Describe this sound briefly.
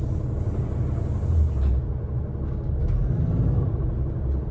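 Inside a NefAZ 5299 city bus: steady engine and road rumble.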